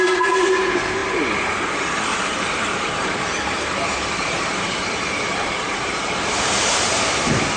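WD Austerity 0-6-0 saddle-tank steam locomotive starting its train away, with a steady loud hiss of steam that swells briefly near the end. A short, loud pitched sound comes at the very start.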